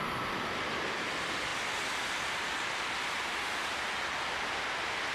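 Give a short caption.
E5 series Shinkansen bullet train passing through a station at about 320 km/h without stopping.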